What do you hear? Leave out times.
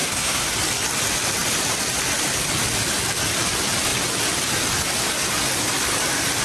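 Heavy rain pouring down steadily on a lawn and gravel driveway as a dense, even hiss.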